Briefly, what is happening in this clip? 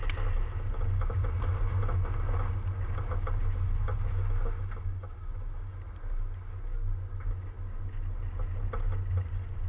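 BMW 335d driving fast through a slalom on snow, heard from a camera mounted low on the outside of the car. The main sound is a steady low rumble of wind buffeting the microphone over engine and tyre noise, with a few sharp ticks.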